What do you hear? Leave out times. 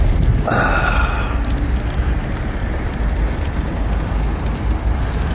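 Steady low rumble of city road traffic.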